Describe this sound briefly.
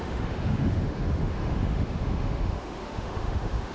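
Surf breaking and washing up the beach.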